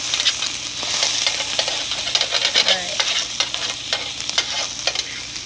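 Chicken skins sizzling in a hot stainless steel frying pan as their fat renders out, with frequent sharp crackles and clicks while metal tongs stir them around the pan. The pan is hot enough to be smoking a little.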